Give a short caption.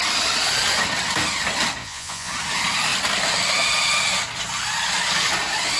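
Revell Control Shark Next Level RC monster truck's small electric motor and plastic gearing whining as it drives on paving stones, the pitch rising and falling in repeated bursts with two brief stops. The throttle is only full-on or off, so the motor jumps straight between full speed and stopped.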